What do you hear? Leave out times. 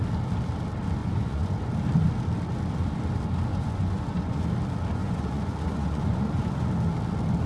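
Steady road noise inside the cabin of a 2018 Honda Accord Sport 1.5 cruising on a rain-soaked road: a low rumble of tyres on wet pavement mixed with the noise of water on the road.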